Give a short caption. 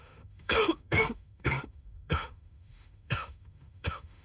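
A man coughing hard in fits: a short breath in, three coughs, a longer run of about nine.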